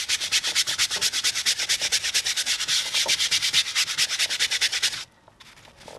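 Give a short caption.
Stiff-bristled tyre brushes scrubbing a wet, foamy car tyre sidewall: rapid back-and-forth strokes of bristles on rubber.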